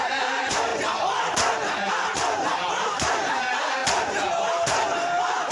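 Large crowd of Shia mourners doing matam: many hands striking bare chests together in one loud beat, seven times, a little faster than once a second. A continuous mass of crowd voices chants between the beats.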